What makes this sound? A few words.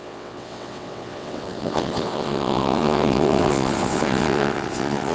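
electric train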